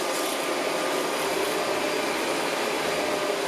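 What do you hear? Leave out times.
Shark Rotator Professional Lift-Away upright vacuum (NV501) running steadily as its floor nozzle is pushed over cracker crumbs on a hardwood floor, with a faint steady whine in the motor noise.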